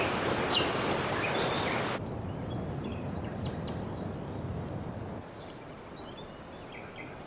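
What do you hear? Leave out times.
Morning outdoor ambience: small birds chirping in short clusters over a steady hiss.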